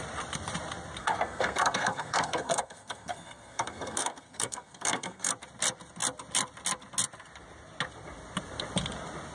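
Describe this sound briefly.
Clicks and taps of plastic and small metal parts from a car tail-light assembly being taken apart: the Phillips screws holding the bulb-holder board are backed out and the plastic housing and board are handled.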